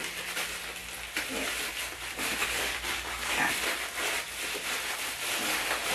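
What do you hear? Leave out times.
Plastic packaging crinkling and tearing as a parcel mailer and the plastic bag inside it are ripped open by hand.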